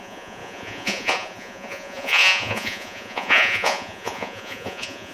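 Hands handling and pressing soft bun dough on a plate: a few short, soft rustles and taps, the loudest about two seconds in, over a faint steady hum.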